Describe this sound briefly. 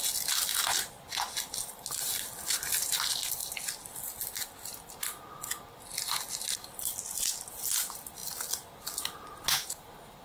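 Close-up handling of small plastic model-car parts: scattered sharp clicks and taps.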